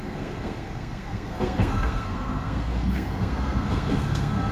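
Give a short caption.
Isumi Railway KiHa 350 diesel railcar running along the line, heard from inside the car: wheels click over rail joints.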